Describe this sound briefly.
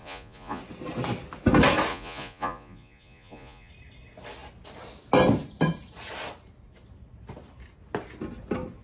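Manual Harbor Freight tire changer being worked by hand: the steel mount bar levered around the centre post to push a tire bead over the rim, giving repeated metal clanks, knocks and scraping.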